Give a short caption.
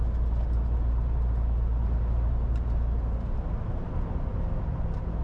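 MAN TGX 18.440 truck's six-cylinder diesel engine running under way with road noise, heard from the cab.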